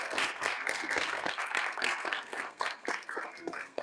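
Audience applauding, a dense patter of many hands clapping that thins to a few separate claps near the end.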